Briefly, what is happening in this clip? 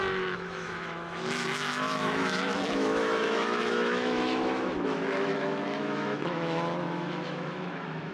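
BMW Z4 GT3's 4.4-litre V8 race engine at full throttle, its pitch climbing through the revs and dropping sharply at each upshift as the car passes.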